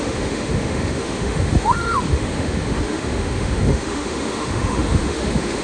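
Ocean surf breaking and washing up the beach, a steady rushing noise, with wind gusting on the microphone.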